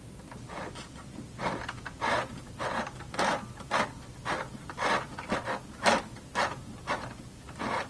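Cheap plastic mini sewing machine turned over slowly by its handwheel, the needle mechanism clicking and rubbing about twice a second as it forms a stitch.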